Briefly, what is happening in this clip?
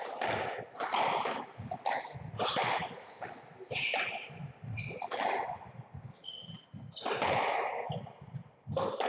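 Squash rally.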